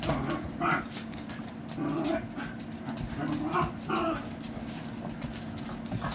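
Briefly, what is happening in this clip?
Young dogs play-fighting.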